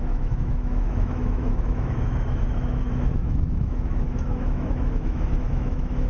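Busy city street ambience: a steady rumble of road traffic with a constant low hum.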